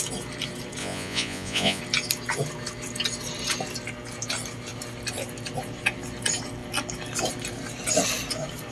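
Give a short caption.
Irregular wet clicks and smacks of a Lhasa Apso mother licking and nibbling at her newborn puppy, over a faint steady hum.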